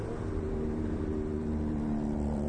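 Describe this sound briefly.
Suzuki Hayabusa's inline-four engine running steadily under way.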